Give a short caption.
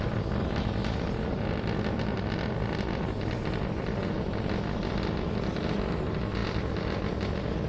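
SpaceX Starship SN10's three Raptor engines firing during powered ascent.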